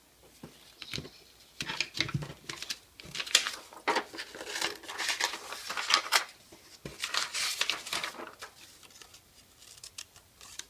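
Sheets of construction paper rustling and crinkling as they are handled, then a few short scissor snips cutting the paper near the end.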